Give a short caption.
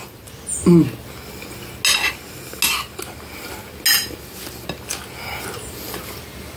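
A metal fork clinking against a glass plate while someone eats, with about five sharp clinks spread through.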